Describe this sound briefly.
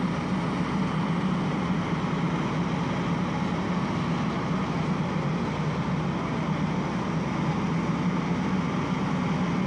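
A fire engine's diesel engine running steadily: a constant, loud, low drone that does not change in pitch.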